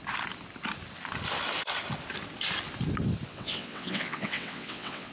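Plastic rustling and light irregular knocks as a black plastic bag is handled at a steel oil drum, with one louder dull thump a little before three seconds in.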